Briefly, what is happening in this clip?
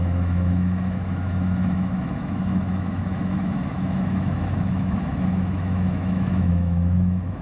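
Kubota DC-70 Plus rice combine harvester's diesel engine running steadily under load while it cuts and threshes rice.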